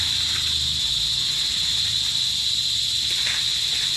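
Insects, crickets among them, chirring steadily in one continuous high-pitched drone, with a few faint rustles of dry banana leaves.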